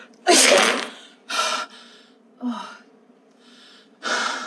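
A loud, wet, spluttering burst about half a second in: a woman's sudden explosive diarrhea spraying the tiled wall behind her. After it come three short gasps.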